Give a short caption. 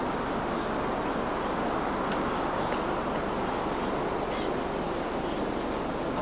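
Outdoor nature ambience.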